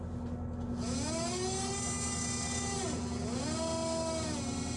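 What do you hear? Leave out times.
Steady engine drone.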